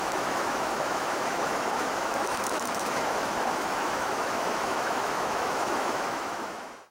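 Small shallow creek flowing: a faint, steady wash of water that fades out near the end.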